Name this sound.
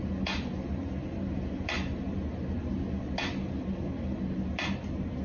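metronome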